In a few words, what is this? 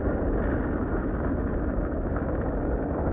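car engine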